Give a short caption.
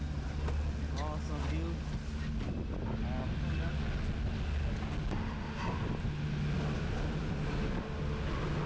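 Steady low machine rumble with people talking faintly behind it.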